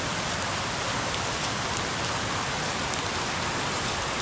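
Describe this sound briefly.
Rushing water of a river in full spate.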